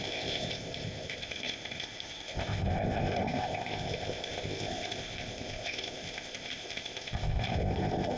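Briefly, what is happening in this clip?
Scuba diver's regulator underwater.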